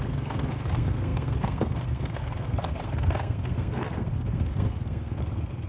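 Motorbike engine running steadily while riding, heard from the rider's seat with wind noise over it.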